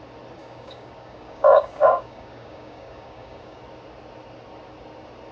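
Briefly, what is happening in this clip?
Steady hum of the measurement instruments' cooling fans in a small lab.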